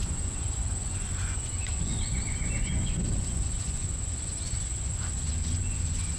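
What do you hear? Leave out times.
Outdoor ambience.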